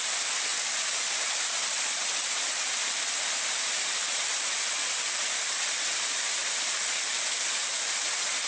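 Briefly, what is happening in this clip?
Steady rush of river water spilling over a low concrete weir, an even hiss with no breaks or changes.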